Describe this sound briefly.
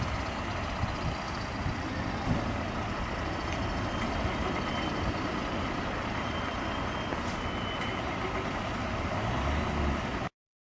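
Jet engines of an Airbus A340-500 (four Rolls-Royce Trent 500s) climbing away after take-off.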